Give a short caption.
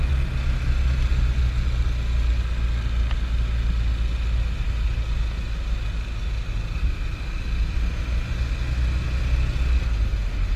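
Motorcycle ridden at road speed: steady engine drone under heavy wind rumble on the microphone.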